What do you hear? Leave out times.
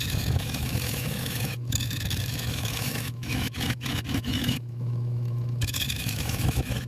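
Turning gouge cutting a spinning acacia bowl blank on a Nova 3000 wood lathe: rough, uneven scraping as the tool bites the wood, over the lathe's steady low hum. The cut breaks off briefly several times.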